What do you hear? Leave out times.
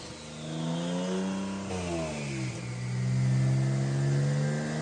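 Twin-turbo Honda J-series V6 in a mid-engine Acura Integra on a chassis dyno. Its revs fall, rise briefly and drop again before holding steady, with a faint whine winding down.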